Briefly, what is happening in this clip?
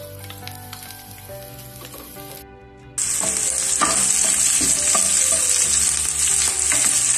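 Chopped onions sizzling in hot vegetable oil in a non-stick pan while a wooden spatula stirs them, with scraping strokes.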